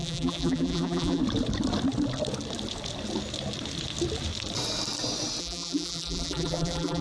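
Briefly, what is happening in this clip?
Scuba diver breathing through a regulator underwater.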